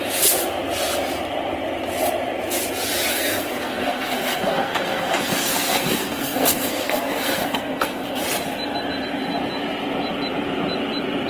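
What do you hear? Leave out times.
Steady rumble and hiss of the Sunrise Izumo sleeper train running, heard inside a sleeping compartment, with a faint steady hum.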